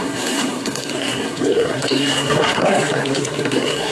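Spoons stirring and scooping cereal and milk in bowls, with a few light clicks of spoon against bowl around the middle.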